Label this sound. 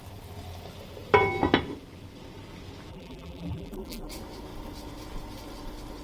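cooking pot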